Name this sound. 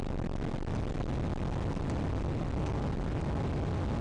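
jet engine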